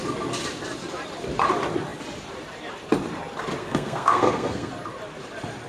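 Bowling alley din: a steady rumble with several sharp clatters of balls and pins, over a background of voices.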